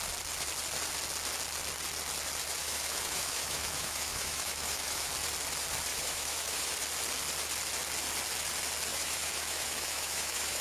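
Firework fountains on an arbolito, a festival firework tower, spraying sparks with a steady, dense hiss and crackle and no separate bangs.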